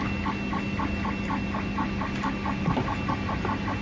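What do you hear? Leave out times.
Small hot-air gun running with a steady fan whir and a fast, even pulsing, heating shrink tubing on Deans plug battery leads.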